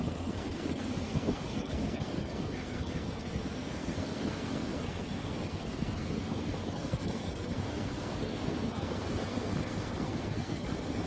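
Steady rumble and road noise of moving traffic, heard while riding close behind a moving pickup truck.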